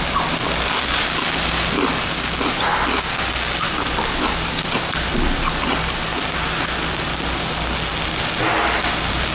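Zucchini slices sizzling steadily on a hot tabletop grill pan, with small clicks of chewing. A short louder swell near the end as a sip of water is taken from a glass.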